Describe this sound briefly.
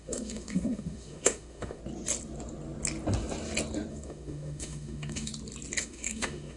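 A person biting and chewing pizza crust, with irregular sharp clicks of the bites and chewing.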